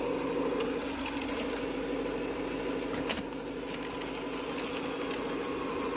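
Simulated diesel truck engine sound from a GT Power multi-function sound unit in a Tamiya King Hauler RC tractor unit, running steadily as the truck drives, with a thin steady whine above it.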